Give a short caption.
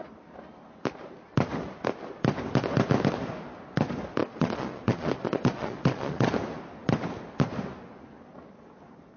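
Aerial firework shells bursting in a rapid barrage.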